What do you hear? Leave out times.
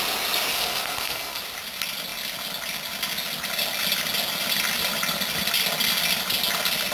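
Artesian well water running steadily from a stainless steel wellhead's outlet tube and splashing into the pit below.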